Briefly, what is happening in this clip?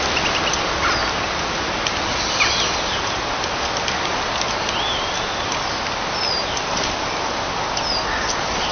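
Small songbirds calling with many short, faint high chirps scattered throughout, over a steady background hiss. A few sharp taps stand out, three of them louder than everything else.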